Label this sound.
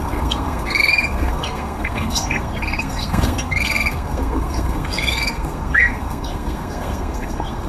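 finch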